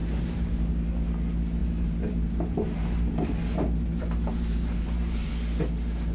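Steady low room hum with a few short, soft clicks and knocks of hands and small objects being handled, most of them in the middle stretch and one more near the end.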